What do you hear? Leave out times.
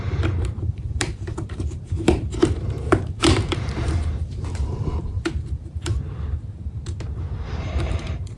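Irregular small clicks and taps of flush-cut nippers and pliers working at a stuck, damaged plastic part on an RC truck's axle. The part is not coming free.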